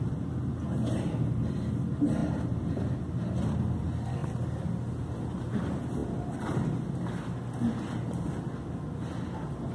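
Slow footsteps climbing carpeted stairs: soft, irregular scuffs about once a second over a steady low hum.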